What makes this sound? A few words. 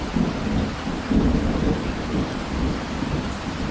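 thunderstorm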